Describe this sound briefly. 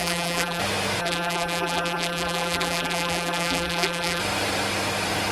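Numatic Henry vacuum cleaner running steadily: an even rushing whir with a low hum underneath.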